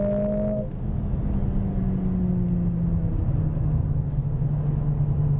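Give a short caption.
Mercedes-AMG 45's turbocharged four-cylinder engine, heard from inside the cabin, pulling hard in fourth gear near 6,000 rpm.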